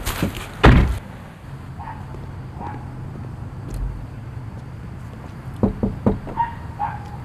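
A car door slams shut about half a second in. About five and a half seconds in, a few quick knocks, as on a front door.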